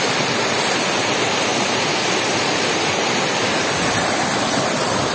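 Small rocky brook rushing and splashing over stones, a steady even rush of water.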